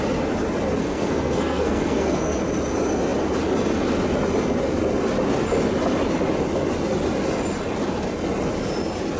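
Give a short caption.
Empty open coal wagons of a long Babaranjang coal train rolling past on a curve: a steady rumble and clatter of steel wheels over the rails.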